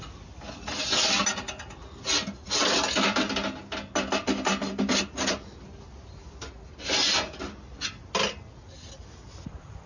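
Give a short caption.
Steel stovepipe sections scraping and clinking as they are slid out of a small sheet-steel camp stove's firebox: metal rubbing on metal in several bursts.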